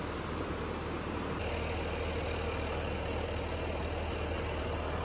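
Steady, even rushing noise, like the sound of the ocean.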